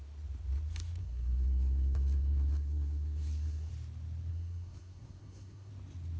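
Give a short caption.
Pen marking short dashes on paper along a ruler: scattered light ticks and scratches.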